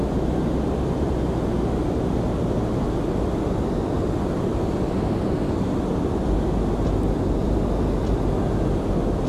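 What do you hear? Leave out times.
Steady low rumble of wind and moving water around a small fishing boat on a river.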